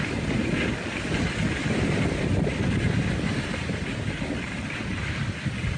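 Wind buffeting the microphone, with the hiss of skis sliding over groomed snow underneath.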